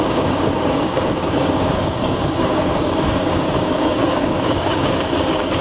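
Fire hydrant flowing under test: water rushing out of a hose outlet through a test fitting with pressure gauges. The jet makes a loud, steady hiss.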